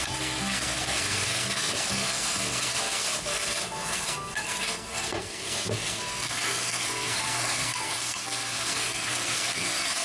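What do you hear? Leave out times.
Green bell pepper pieces sizzling as they are stir-fried in oil and sauce in a frying pan. The chopsticks stirring them click against the pan a few times.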